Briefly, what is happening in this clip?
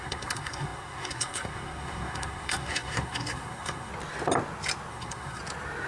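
Small scattered clicks and taps of plastic and metal parts being handled as a ticket printer's print mechanism and ribbon cable are fitted back into its case.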